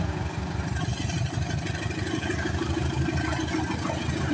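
KAI diesel-electric locomotive engine running loud as the train approaches, a deep, rough rumble. Its horn starts sounding right at the end.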